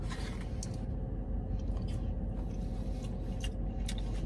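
A man chewing a mouthful of cheesesteak and fries, with a few short clicks near the end, over a steady low hum inside a car's cabin.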